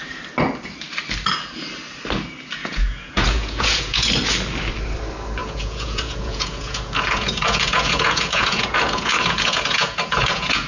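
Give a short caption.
Steel hand tools working on a car's outer tie rod end: a wrench clinking and scraping on the joint and its nut.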